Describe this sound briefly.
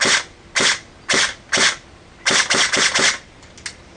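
Airsoft HK416 rifle firing single shots one after another.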